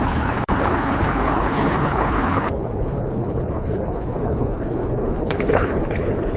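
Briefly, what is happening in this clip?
Steady roadway traffic noise.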